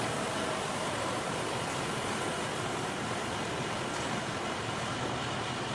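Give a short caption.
Steady running noise of sawmill machinery.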